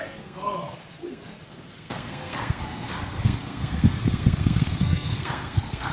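Outdoor ambience from a garden. There are a few faint calls in the first second, then two short high chirps, likely from a small bird, near the middle and again near the end. A low, uneven rumble, loudest in the second half, runs beneath them.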